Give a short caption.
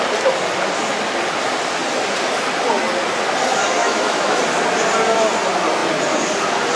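Indistinct chatter of many people echoing in a large hall, a steady babble of overlapping voices with no one voice standing out.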